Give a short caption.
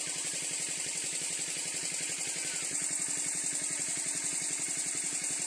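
Small engine-driven water pump running steadily, pumping the pond dry through its hose.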